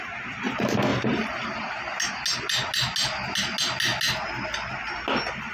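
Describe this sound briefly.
Hammer striking a fastener in a metal TV wall-mount bracket held against a wall. A couple of heavy knocks come first.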